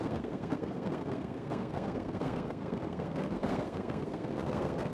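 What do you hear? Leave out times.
Steady wind noise on the microphone at an open window of a moving passenger train, over the carriage's continuous rolling noise on the track.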